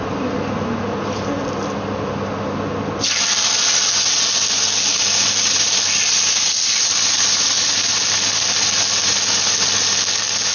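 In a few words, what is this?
frying steak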